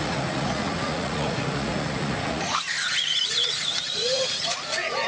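A 1/10-scale electric RC drag car launching and running down the track, its motor giving a high whine that slides in pitch. The whine starts abruptly about two and a half seconds in and is followed by spectators shouting and cheering.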